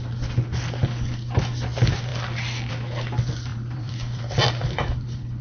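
Silicone spatula folding whipped egg whites into a wet shredded-coconut mixture in a stainless steel bowl: soft scrapes and light taps against the bowl's side, over a steady low hum.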